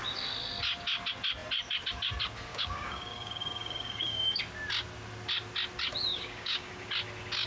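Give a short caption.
Male common iora (cipoh) singing.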